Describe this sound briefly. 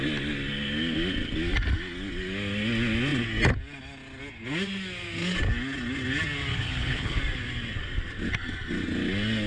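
Husqvarna 125 two-stroke motocross bike's engine revving hard and dropping back again and again as it is ridden round a dirt track.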